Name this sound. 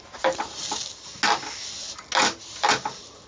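wire wheel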